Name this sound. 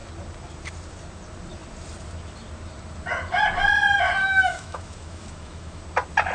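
chicken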